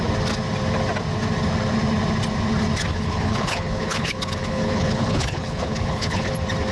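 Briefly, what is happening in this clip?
A framing nailer driving nails into wood lookouts and a roof truss: sharp single shots at irregular intervals, over a steady engine-like drone.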